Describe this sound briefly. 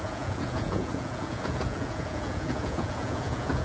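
Steady running noise of a 15-inch-gauge railway carriage on the move, heard from on board: the wheels rumble and click over the rail joints.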